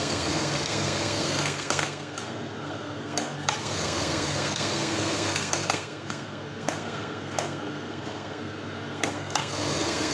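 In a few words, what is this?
sewing machine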